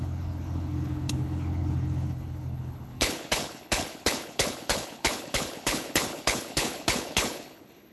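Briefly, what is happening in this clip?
Rapid semi-automatic fire from an Inter Ordnance M215 AR pistol with a 7.5-inch barrel in 5.56 NATO.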